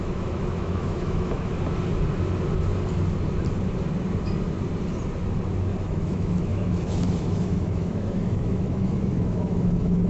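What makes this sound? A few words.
room noise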